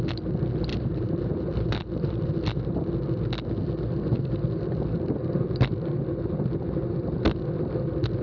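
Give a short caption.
Racing bicycle ridden fast in a group on a concrete road: steady tyre rumble and wind noise on the bike-mounted camera, with scattered sharp clicks and knocks.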